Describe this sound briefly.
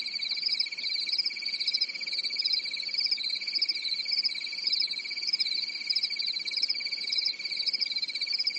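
Insects calling in a steady chorus: a continuous high-pitched buzz, with a higher trill above it that pulses rhythmically.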